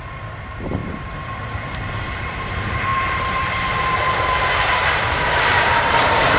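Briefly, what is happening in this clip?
Boeing 777's twin jet engines at takeoff power as it rolls down the runway, lifts off and climbs away.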